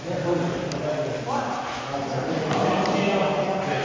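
Background chatter of several people talking at once in a large hall, with two short sharp clicks, one about a second in and one near the end.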